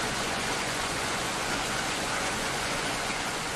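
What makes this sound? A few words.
rain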